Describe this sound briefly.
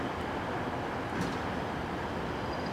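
Steady rumble of vehicle noise.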